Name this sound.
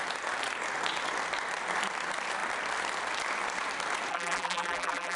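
applause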